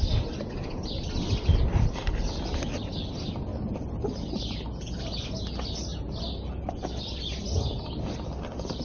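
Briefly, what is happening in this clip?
Caucasian Shepherd puppies squeaking and whimpering, many short, faint, high-pitched squeaks, with a few soft thumps.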